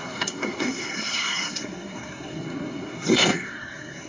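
Metal clinks from aluminum extrusion pieces, brackets and tools being handled: a few light clicks and a brief scrape, then one loud ringing clank about three seconds in.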